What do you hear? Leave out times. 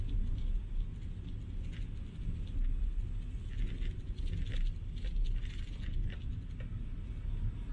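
Low engine and road rumble heard inside a car's cabin as it drives slowly through traffic, with scattered light rattles and clicks.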